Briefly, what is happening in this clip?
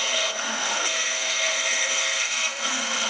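Bandsaw running and cutting through a thick walnut board along a curved spoon outline: a loud, steady whir.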